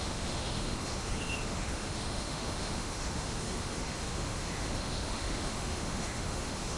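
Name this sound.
rain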